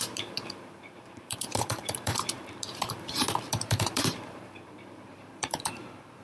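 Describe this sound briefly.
Typing on a computer keyboard in several quick runs of keystrokes, separated by short pauses.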